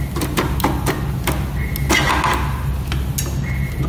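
Light clicks and ticks of a screwdriver and plastic and metal parts being handled inside an opened projector as its power-supply board is worked loose, with a short cluster of louder clicks about halfway through. Brief faint high tones come three times over a steady low hum.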